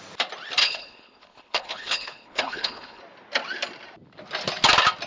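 Metal clicks and clanks from handling a gas-engine snowboard winch rig: a series of sharp knocks about once a second, some with a short metallic ring, then a louder, longer clatter near the end.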